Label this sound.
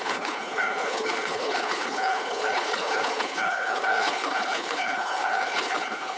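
crossing bell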